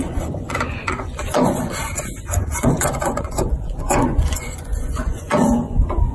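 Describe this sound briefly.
Scattered, irregular clicks and knocks of hands fitting igniter wire connectors onto a Weber Genesis gas grill's ceramic burner electrodes.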